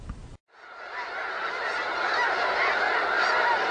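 A large flock of geese calling, a dense chorus of many overlapping calls that fades in about a second in and builds to a steady level.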